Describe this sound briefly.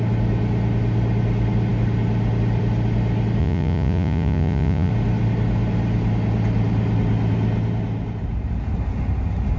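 Kenworth W900 semi-truck driving in traffic: a steady engine drone with road noise.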